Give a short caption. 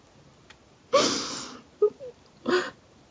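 A woman crying.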